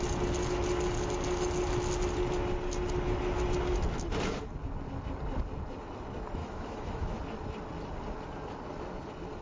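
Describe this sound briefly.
Electric go-kart running down a paved street: the drive motor whines over a steady rumble of tyres and wind.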